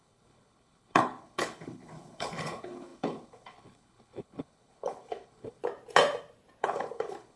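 Irregular knocks and clatter from a plate of ground coffee and the black plastic ground-coffee container of a Kitfort KT-717 coffee grinder being handled on a counter. The sounds start after a quiet second and a half and come in two bunches of sharp clunks.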